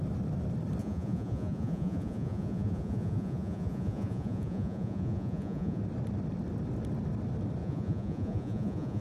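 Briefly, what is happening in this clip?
Cabin noise of an Embraer 175 on final approach: a steady roar of its GE CF34 turbofan engines and the air rushing past.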